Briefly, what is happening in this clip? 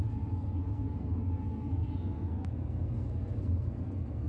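Steady low road rumble heard from inside a vehicle travelling at speed on a highway.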